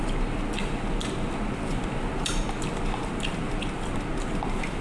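Eating sounds from mixed rice being eaten by hand: scattered small clicks and smacks, about ten in all, irregularly spaced. They sit over a steady, fairly loud background hum and hiss.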